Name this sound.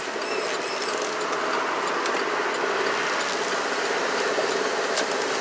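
car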